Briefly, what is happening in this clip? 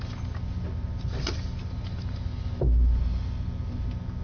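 Steady low hum from the sound system.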